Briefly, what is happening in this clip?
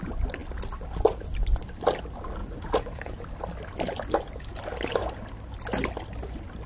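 Small waves lapping and splashing against shoreline rocks.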